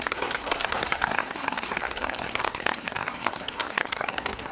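A crowd of school pupils applauding, many hands clapping at once in a loud, dense patter.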